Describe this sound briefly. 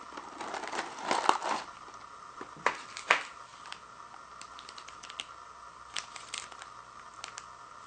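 Small plastic seasoning packets crinkling as they are handled.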